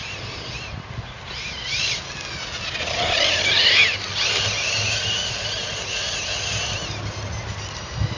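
Electric Losi 8ight TE truggy's Tenshock X812L brushless motor and 16/45 gearing whining, the high pitch rising and falling as the throttle is worked. It is loudest about three and a half seconds in, then settles into a steadier whine.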